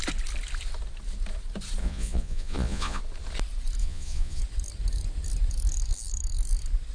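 A spinning fishing reel being cranked for about three seconds, a high whirring that pulses about three times a second with each turn of the handle, after a sharp click about three seconds in. A steady low rumble of wind on the microphone runs under it.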